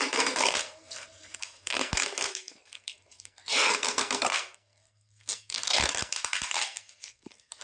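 Clear packing tape being pulled off its roll in about six ripping pulls, each about a second long with short pauses between, as it is wound around a tube.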